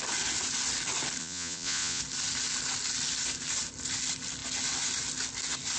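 Bubble wrap and plastic packaging crinkling and rustling in hands as it is pulled from a cardboard box and unwrapped: a dense, continuous crackle.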